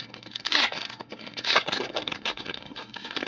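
Foil trading-card pack wrapper being torn open and crinkled in the hands, with two louder rustling tears about a second and one and a half seconds in, among lighter crackling.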